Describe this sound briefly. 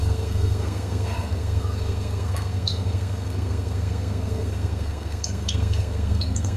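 Besan-batter-coated aloo tikki deep-frying in hot oil in a kadhai.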